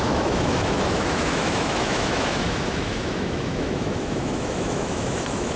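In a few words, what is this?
ocean wave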